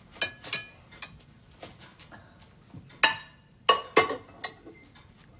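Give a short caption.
Cutlery and china clinking at a dinner table.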